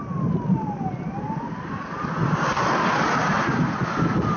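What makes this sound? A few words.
fire engine siren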